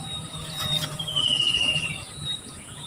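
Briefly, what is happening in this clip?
Outdoor wildlife sounds.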